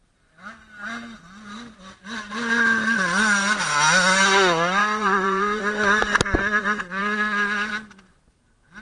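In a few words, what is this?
dirt bike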